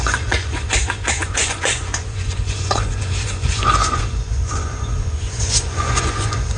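A quick run of about five sharp light clicks in the first two seconds, then a few fainter knocks, from a rebuilt brake caliper being handled and turned in gloved hands, over a steady low hum.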